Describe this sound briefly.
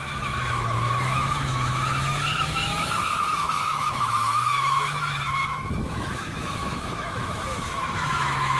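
Ford Thunderbird coupe doing donuts: its tyres squeal continuously while the engine is held at high revs that rise and fall again and again.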